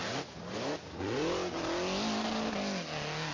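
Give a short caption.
Rock bouncer buggy's engine revving hard over and over, its pitch rising and falling as the driver blips the throttle, under load while clawing up a rocky hill climb, with short sharp cracks and bangs mixed in.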